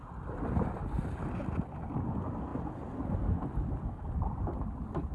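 Wind buffeting the microphone on a small boat over a choppy sea, a rough, gusty rumble with waves washing around the hull. A light click about five seconds in.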